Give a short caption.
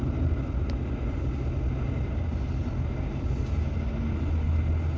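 Tram running along its rails, a steady low rumble heard from inside the car.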